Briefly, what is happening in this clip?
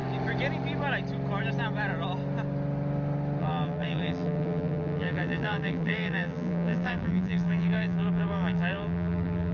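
Turbocharged Nissan 350Z V6 heard from inside the cabin while driving.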